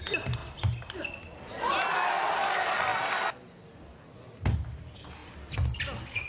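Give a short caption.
Table tennis ball cracking off rackets and bouncing on the table in a short rally.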